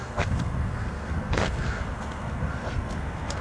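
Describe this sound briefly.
Uneven low rumble of wind buffeting a handheld camera's microphone outdoors, with a few scattered clicks and knocks from footsteps and camera handling as the camera is carried back from the car.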